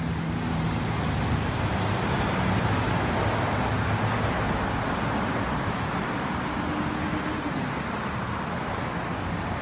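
Road traffic: a motor vehicle's engine hum over steady traffic noise, the hum dropping in pitch about seven and a half seconds in as it passes.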